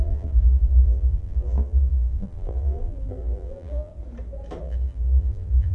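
A steady low rumble with scattered faint clicks and light knocks as hands work a bolt on a motorcycle engine's side cover and wipe it with a rag.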